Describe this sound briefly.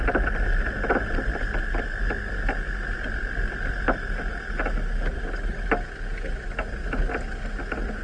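Off-road vehicle driving slowly over a rutted, muddy forest track: a steady low engine rumble with a steady high whine over it, and frequent knocks and rattles as it goes over bumps.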